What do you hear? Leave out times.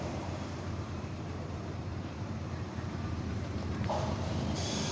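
Steady engine and road noise with some rattle, heard from a moving vehicle in city traffic.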